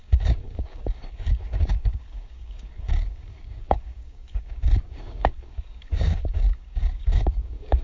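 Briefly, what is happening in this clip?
Kayak paddle strokes dipping and splashing in the sea beside an inflatable Decathlon Itiwit 1 kayak, with irregular sharp splashes and knocks over a steady, fluctuating low rumble.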